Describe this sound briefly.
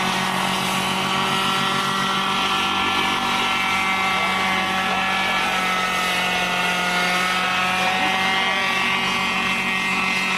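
Small high-revving engine of a homemade coaxial personal helicopter.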